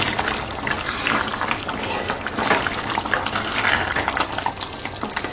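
Chicken curry simmering and bubbling in a steel kadai, stirred with a wooden spatula: a steady watery crackle with many small pops.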